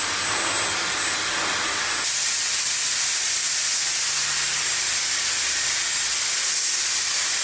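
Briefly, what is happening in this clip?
Handheld hot-air hair dryer blowing a steady rushing hiss while drying long hair.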